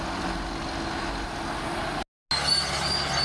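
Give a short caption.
Shantui SD22 crawler bulldozer working: its steel tracks squeal and clank over a diesel engine running under load as the blade pushes into a pile of soil and rock.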